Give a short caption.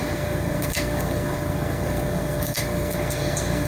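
Kitchen scissors snipping broccoli florets in a stainless steel bowl.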